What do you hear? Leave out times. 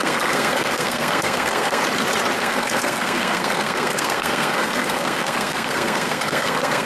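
Steady rain falling: an even hiss with scattered light drop ticks.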